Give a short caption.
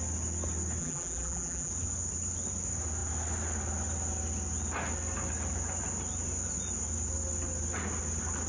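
A steady, high insect buzz over the low drone of distant excavator diesel engines, which swells and fades as they work.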